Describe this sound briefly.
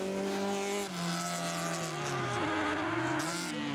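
Autocross race car engines on a dirt track, two cars at once, revving hard: the engine pitch climbs and drops again and again as they accelerate and lift through the corners.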